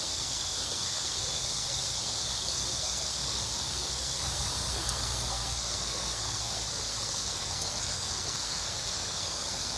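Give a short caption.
Steady outdoor background noise: an even high hiss with a low rumble underneath, and no distinct events.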